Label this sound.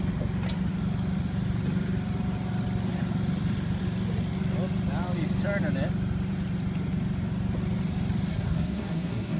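boat engine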